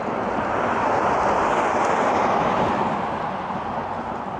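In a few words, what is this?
car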